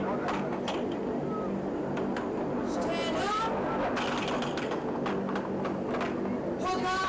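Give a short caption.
Aircraft engines droning loudly and steadily, heard from inside the cabin.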